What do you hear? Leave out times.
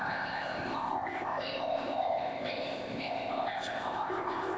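Raised voices of coaches and spectators calling out over one another to the grapplers, unclear enough that no words come through.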